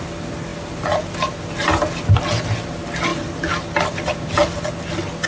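Mustard seeds and urad dal frying in hot ghee in a kadai for a tadka, sizzling with irregular crackles and scraping clicks, partly from a spatula stirring them.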